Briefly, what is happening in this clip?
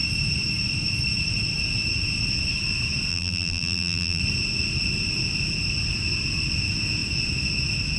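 Insects droning steadily: one unbroken high-pitched tone with a fainter, higher overtone, over a low background rumble.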